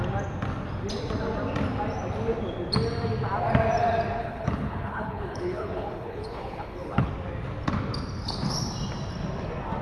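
Basketball bouncing on a hardwood gym floor during a pickup game, with sneakers squeaking and players' indistinct calls echoing in the hall. A sharp thud comes about six and a half seconds in.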